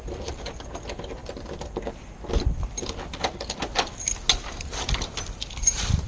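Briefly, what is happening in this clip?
Irregular metallic clicks and light knocks of a brass doorknob and deadbolt being handled and worked by hand, with some dull thumps against the door.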